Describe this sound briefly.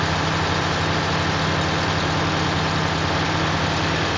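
Heavy engine of a crane truck running steadily at idle.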